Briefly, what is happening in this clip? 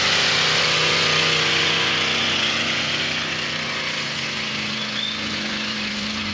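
Toyota Land Cruiser pickup engine running hard under load as it drags a weight-transfer sled in a tractor pull.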